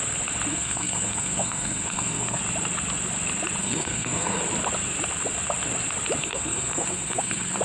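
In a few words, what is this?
insects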